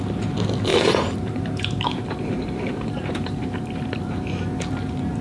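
A person eating close to the microphone from a seafood boil: one loud bite about half a second in, then quiet chewing with a few small clicks.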